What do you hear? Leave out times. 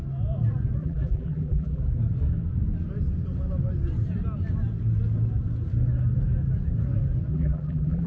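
Pedestrian shopping street ambience: passersby talking, over a steady low rumble.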